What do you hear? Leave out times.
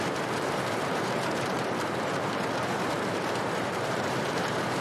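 Steady rain falling on a corrugated tin roof: an even, dense patter.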